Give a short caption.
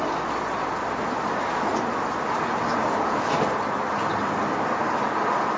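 A few short, sharp knocks and clinks of metal engine parts being handled on a V8 block during assembly.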